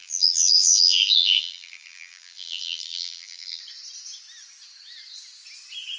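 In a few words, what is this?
songbird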